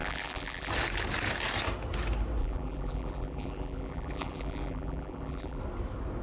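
A small clear plastic bag crinkling and rustling as a part is pulled out of it, stopping suddenly about one and a half seconds in; after that only a few faint clicks as the small plastic terminal cover is handled.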